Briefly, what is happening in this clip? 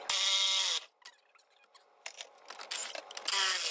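Sped-up time-lapse sound of engine work on a 2012 Chevrolet Malibu's Ecotec cylinder head: a fast jumble of clicking and clattering tool noises.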